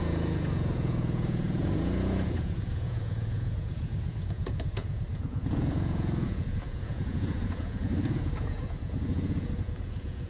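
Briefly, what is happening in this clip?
On-board quad (ATV) engine running, revving up and falling back several times to a lower, pulsing idle, with a few short sharp clicks.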